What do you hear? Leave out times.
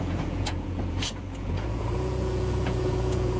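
Diesel engines of a JCB backhoe loader and a Tata 3718 tipper truck running hard under load as the backhoe bucket pushes the truck, which is stuck in loose dirt and struggling to move. The engine note steps up and down in pitch several times, with sharp clanks and knocks scattered through.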